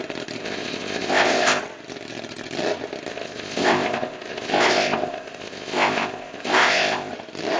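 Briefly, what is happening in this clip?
Yamaha YZF-R1's 998 cc crossplane inline-four running through its stock exhaust, revved in a series of short throttle blips that each fall back to idle.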